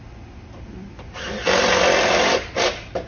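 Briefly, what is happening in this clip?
A cordless drill driving a screw to fasten a newly hung gutter.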